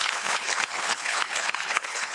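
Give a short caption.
Audience applauding.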